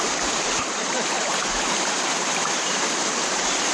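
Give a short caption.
Steady hiss of river water rippling around a kayak, with a few abrupt jumps in level.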